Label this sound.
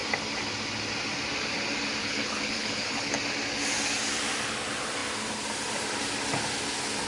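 fan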